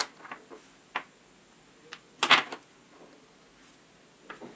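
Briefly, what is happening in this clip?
Small steel parts of a hex driver's spring-loaded hammer head clicking and clinking as they are worked with pliers: sharp metal taps at irregular intervals.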